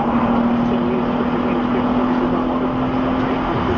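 Steady road and engine noise inside a car cruising at highway speed, about 97 km/h, with a constant low drone.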